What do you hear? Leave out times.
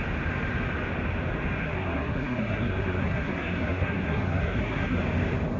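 Steady wind and surf noise with no distinct events.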